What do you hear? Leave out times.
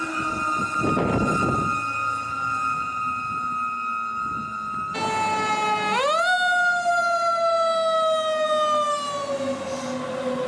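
Fire trucks responding with sirens.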